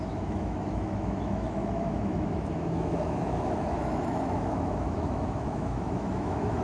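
Steady rumble of a running car engine close by, with road hiss, growing slightly louder through the second half.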